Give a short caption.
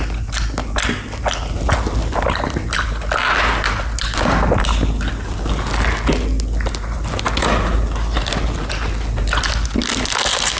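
Close-up crinkling of plastic ice-cream wrappers and a cardboard ice-cream box being handled, in irregular rustling bouts, with some crunchy chewing in between.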